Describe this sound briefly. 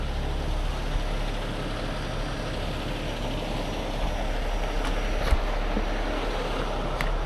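A heavy rotator tow truck's diesel engine running steadily, driving the boom as it lifts the telehandler. A few light clicks and knocks from the rigging come through.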